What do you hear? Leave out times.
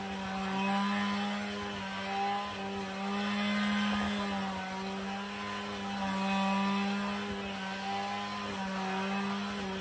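Husqvarna 545RX two-stroke brush cutter running at high revs while mowing giant hogweed. Its engine note dips briefly and recovers again and again as the blade takes the load of the stalks, and the loudness swells and falls with it.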